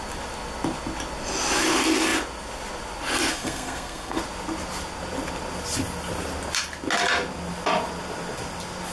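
Rotary cutter blade rolling through layered cotton patchwork against a cutting mat, guided along an acrylic ruler. It makes scraping cutting strokes: a longer, louder one about one and a half seconds in and a shorter one a second and a half later. Near the end come a few sharp clacks and knocks as the cutter and ruler are handled on the table.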